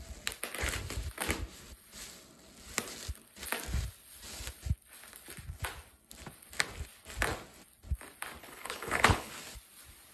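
Bubble wrap crinkling and crackling as it is cut with scissors and pulled off a cardboard box, with irregular sharp clicks and the loudest crackle near the end.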